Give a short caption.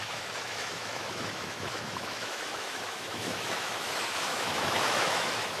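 Small sea waves washing and surging over shoreline rocks, with wind on the microphone.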